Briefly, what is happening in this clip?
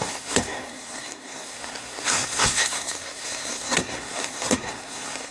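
Cold Steel Norse Hawk tomahawk chopping into a dry dead log.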